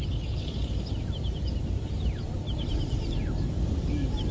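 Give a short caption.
Outdoor ambience.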